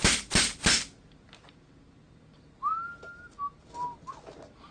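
Four quick gunshots from a pistol fitted with a suppressor, about a third of a second apart, the loudest sounds here. About three seconds in, a man whistles a few short notes.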